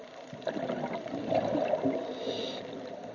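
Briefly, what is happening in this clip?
Scuba diver breathing through a regulator underwater.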